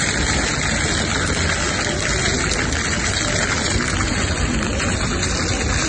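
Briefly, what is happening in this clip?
Ground-level fountain jets spraying up out of paving and splashing back onto the wet stone: a steady rush of falling water.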